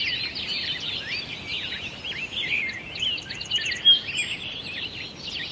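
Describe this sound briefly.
Outdoor nature ambience of many birds chirping at once, with a few louder calls standing out now and then.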